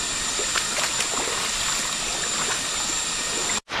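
A shallow river flowing over rocks, with faint scattered splashes from people wading through it. About three and a half seconds in, the sound cuts out abruptly and is replaced by a steady hiss of rain.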